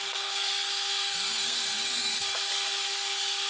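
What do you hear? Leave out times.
Table saw running steadily with its overarm guard's dust extraction, as wood panels are fed through and cut one after another.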